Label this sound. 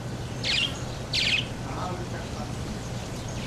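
bird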